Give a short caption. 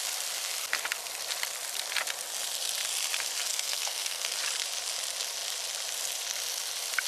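Chopped red onion sizzling in a frying pan on a gas camping stove.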